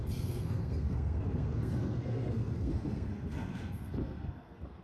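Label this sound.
freight train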